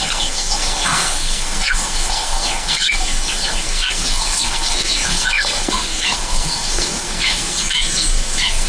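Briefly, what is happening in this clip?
Wild birds chirping: many short, sharp chirps scattered throughout, sometimes several close together, with a softer, lower call coming and going.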